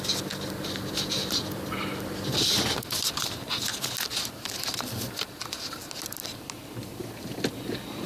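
A vehicle's engine running steadily, then dropping to a quieter idle about two and a half seconds in as it slows almost to a stop. Several sharp clicks and knocks sound while it idles, and the engine hum picks up again at the very end.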